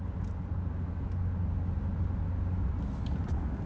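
Steady low rumble of a car heard from inside the cabin, picked up by a phone microphone.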